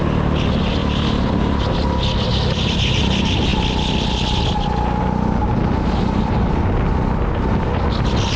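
Go-kart engine running hard at speed, heard from the driver's seat, its pitch shifting a little with throttle, with a higher hiss coming in for a few seconds near the start and again near the end.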